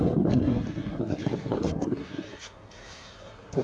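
Wind buffeting the microphone over a vehicle's low engine hum. The buffeting drops away about two and a half seconds in, leaving the steady hum, and a short loud gust returns near the end.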